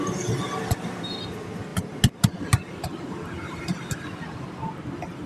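Rubber liner being handled and pressed into a large tyre casing by hand, with a few sharp clicks, the loudest about two to three seconds in.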